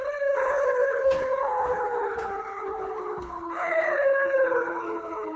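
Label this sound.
dog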